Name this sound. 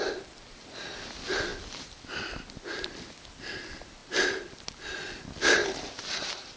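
breathing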